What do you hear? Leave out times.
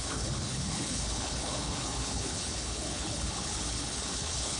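Steam locomotive hissing steadily with steam while it stands on a turntable.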